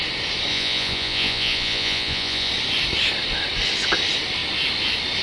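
Night insects chirping in short pulses that repeat every half second or so, over a steady background hiss.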